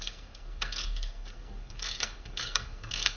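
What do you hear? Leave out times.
Glue roller run in quick repeated strokes over a paper doily.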